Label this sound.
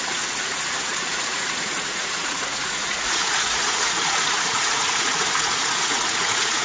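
stream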